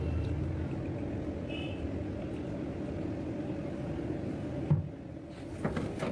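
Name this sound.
spatula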